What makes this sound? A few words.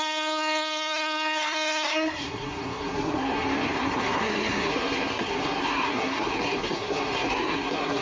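train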